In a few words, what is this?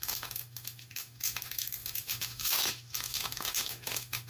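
foil wrapper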